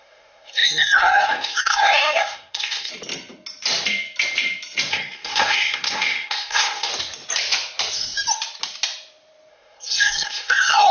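English cocker spaniel left alone behind a pet gate, whining and crying in high-pitched wails that fall in pitch. In the middle comes a long run of rapid scratching and rattling as she rears up against the metal gate, and then she whines again near the end. This is separation-anxiety distress.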